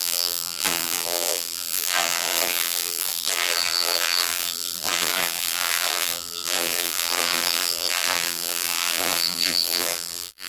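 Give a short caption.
Irregular scrapes and taps of work going on.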